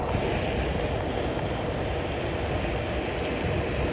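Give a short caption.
Steady riding noise from a Groove e-Ride e-bike rolling on asphalt at about 10–15 mph: wind rushing over the microphone with tyre hum.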